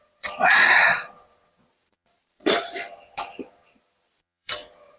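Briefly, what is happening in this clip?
Close-up eating sounds of rice porridge spooned from a ceramic bowl.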